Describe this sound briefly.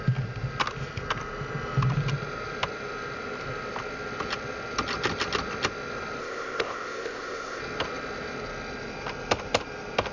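Rapid typing on a computer keyboard: irregular key clicks over a steady hum.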